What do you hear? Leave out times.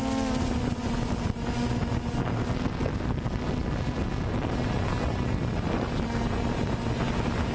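Multirotor drone's motors and propellers humming steadily, heard from the aircraft's own camera.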